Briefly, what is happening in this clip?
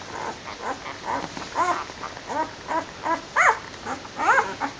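A litter of week-old puppies whimpering and squeaking in many short cries as they jostle each other.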